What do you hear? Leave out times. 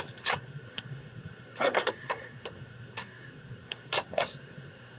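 Plastic Lego pieces clicking and knocking as they are handled and set in place: a string of short, sharp clicks at irregular intervals, some in quick pairs.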